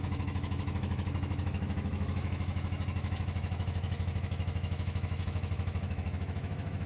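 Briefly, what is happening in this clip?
An engine running steadily at an even speed, holding one pitch throughout.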